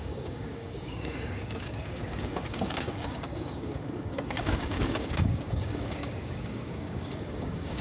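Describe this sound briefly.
Sherazi pigeons in a wire-mesh loft: scattered wing flaps and sharp knocks.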